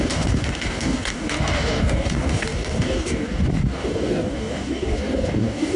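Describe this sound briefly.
Domestic pigeons cooing over and over in short rising-and-falling coos.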